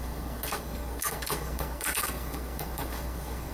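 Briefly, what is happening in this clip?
Computer keyboard keystrokes: scattered single presses and short quick runs of keys, over a steady low hum from a fan.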